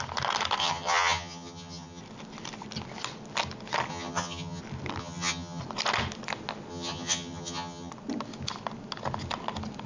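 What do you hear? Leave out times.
Young monkey handling and gnawing a yellow plastic toy plane filled with candy balls: irregular clicks, taps and crinkly rustles of plastic.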